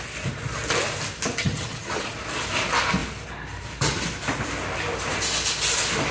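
Cardboard box and packing material rustling and crinkling as hands dig through it to pull an item out, with a few light knocks.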